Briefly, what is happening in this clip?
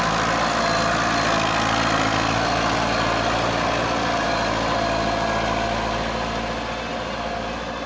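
IMT 560 tractor's three-cylinder diesel engine running steadily under load while dragging logs.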